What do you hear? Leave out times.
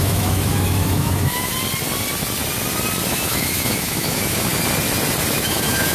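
A loud rushing hiss like a jet of air, starting and stopping abruptly, with several thin whistling tones slowly rising in pitch as the steel ball-bearing spinner is spun up to high speed.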